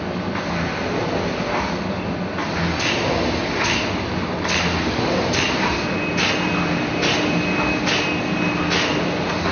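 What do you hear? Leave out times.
Polythene bag-making and film-handling machinery running.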